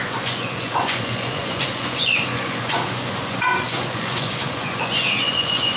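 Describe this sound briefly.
Birds chirping and calling in short scattered notes, with occasional sharp clicks.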